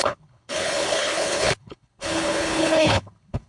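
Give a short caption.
Drill driving self-tapping screws into hard maple: five short runs of the motor whirring as each screw bites into the wood. Each run stops abruptly.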